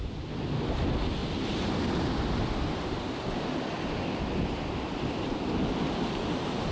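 Storm-swell surf breaking and churning against the rocks close below, with wind buffeting the microphone.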